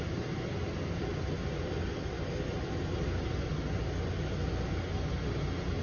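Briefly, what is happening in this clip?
Steady rumble and whir heard from inside a rubber-tyred automated people-mover car running along its concrete guideway.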